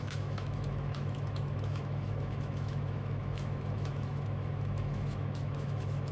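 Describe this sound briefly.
Paper being folded and creased by hand: soft rustling with scattered crisp clicks.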